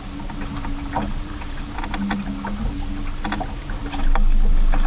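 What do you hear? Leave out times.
Wind buffeting the microphone and water lapping against a small fishing boat's hull.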